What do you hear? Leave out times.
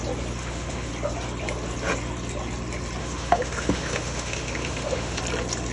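Water being scooped and poured back with a cut-down plastic jug in a shallow foam box, splashing and trickling.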